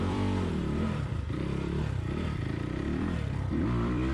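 Single-cylinder four-stroke engine of an SSR SR300 dirt bike fitted with a Lectron carburetor, revving hard. The pitch rises and falls about four times in quick succession.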